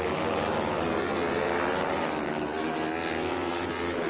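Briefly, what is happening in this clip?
Several autocross sprint car buggies racing on a dirt track, their engines revving high and overlapping, pitch rising and falling as they accelerate through and out of a corner.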